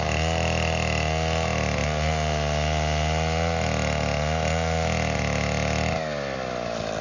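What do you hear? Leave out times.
STIHL 070 two-stroke chainsaw running hard, sawing lengthwise along a coconut palm trunk.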